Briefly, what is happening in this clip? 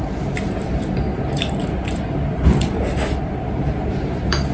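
Metal fork and spoon clinking and scraping against ceramic plates and bowls during a meal, scattered sharp clicks over a steady low hum.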